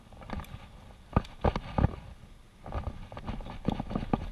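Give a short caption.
Long chef's knife cutting raw beef short loin into thick strip steaks on a plastic cutting board: irregular knocks and scrapes of the knife and the meat against the board.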